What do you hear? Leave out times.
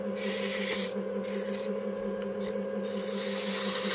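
Small DIY lathe starting up.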